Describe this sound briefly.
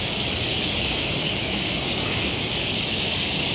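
A huge flock of starlings calling overhead: thousands of overlapping chirps and whistles blend into one steady, high-pitched chatter.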